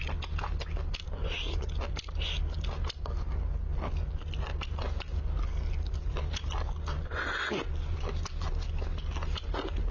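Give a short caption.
Close-miked eating of braised beef bone marrow: a spoon scraping marrow out of the bone, sucking at the bone's open end, and wet chewing and lip smacks, in irregular clicks and bursts over a steady low hum.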